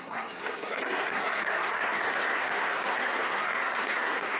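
Audience applauding: dense clapping that swells over the first second and tapers off near the end.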